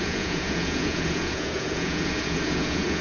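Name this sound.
noise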